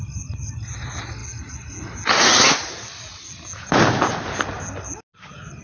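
Small firework rocket fired from a homemade battery-ignited launcher: a sudden loud whoosh about two and a half seconds in, then a sharp bang about a second and a half later that trails off.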